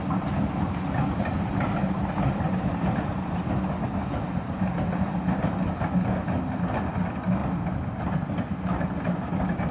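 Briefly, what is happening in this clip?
Ivatt Class 2 steam tank locomotive and its coaches running past at a steady pace.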